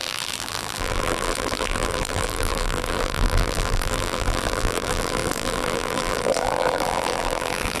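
Meat sizzling in oil on the grill plate of a small electric steamboat griller, a steady hiss with sharp crackling pops. It jumps suddenly louder and fuller about a second in.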